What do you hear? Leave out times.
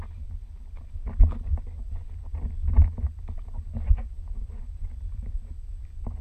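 Footsteps crunching on a gravel and dirt trail at an irregular walking pace, over a continuous low rumble.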